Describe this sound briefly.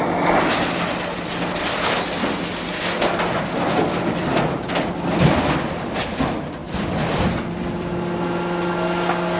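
Hydraulic excavator's diesel engine running steadily while its hydraulic scrap grapple digs into and lifts sheet-metal scrap, with repeated clanks and crashes of metal on metal.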